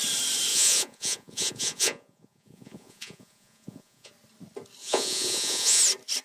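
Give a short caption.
Ryobi cordless drill driving screws through a metal mailbox bracket into a wooden post.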